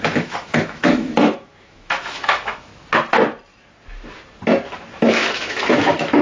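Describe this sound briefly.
Irregular knocks and clatter of vacuum accessories being handled: a Numatic Henry Turbo's hose, chrome steel wand tubes and floor tool being fitted together and knocked against a table, with the vacuum switched off.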